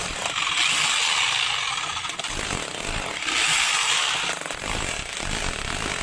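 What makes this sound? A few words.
jackhammer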